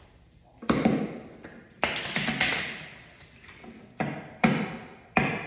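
Tarot cards being handled and knocked against a table: a run of about seven sharp taps and slaps, each fading within half a second.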